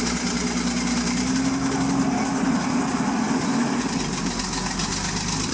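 Small crawler bulldozer's engine running steadily as the machine works its way up a steep sandy slope.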